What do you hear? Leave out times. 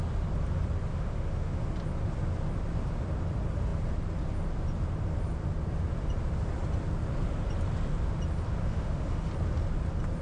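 Steady drone of a DAF lorry heard from inside the cab while cruising on the open road: deep engine and tyre rumble with no breaks.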